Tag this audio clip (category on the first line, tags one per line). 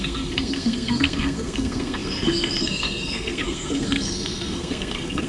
Soundscapes > Nature
artistic-intervention
data-to-sound
modified-soundscape
soundscape
alice-holt-forest
phenological-recording
nature